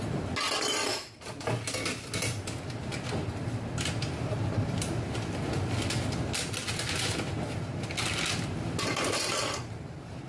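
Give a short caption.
Dishes being washed by hand: ceramic bowls, chopsticks and utensils clinking and knocking against each other and a stainless steel basin, over a steady low hum.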